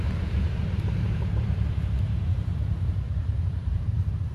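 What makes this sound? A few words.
wind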